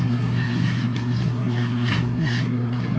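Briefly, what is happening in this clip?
Steady low hum, with a few faint clicks and light rustling as a metal detector and its coil cable are handled.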